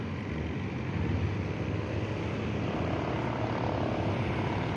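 Steady low rumbling street noise, with no voices.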